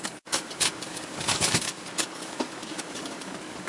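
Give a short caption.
Kitchen tap running into a stainless-steel sink while a steel pot is rinsed and scrubbed under it.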